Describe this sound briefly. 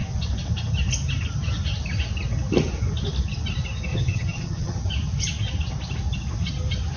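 Small birds chirping in scattered short, high calls over a steady low rumble.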